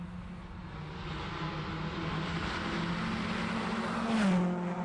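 Rally car approaching at speed under full throttle, its engine growing steadily louder, then passing close by about four seconds in, the engine note dropping as it goes past.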